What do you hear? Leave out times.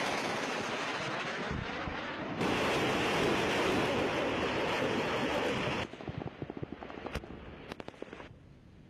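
A cut-together run of military sounds: a transport aircraft's engines droning with steady whining tones.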